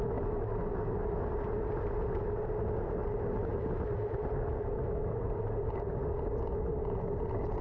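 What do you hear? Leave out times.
Steady rush of wind over the microphone mixed with tyre noise from a road bike descending fast on asphalt, carrying a constant mid-pitched hum.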